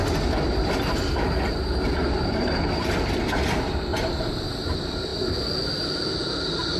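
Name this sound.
tram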